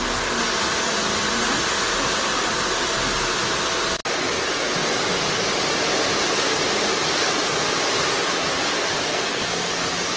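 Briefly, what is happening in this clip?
Two handheld hair dryers running together, a loud, steady rush of air.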